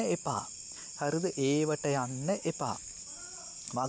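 A man narrating in Sinhala, in two phrases with short pauses between them, over a steady high-pitched buzz in the background.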